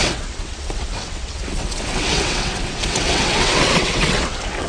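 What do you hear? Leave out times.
Water lapping and light wind around an inflatable boat, swelling and easing.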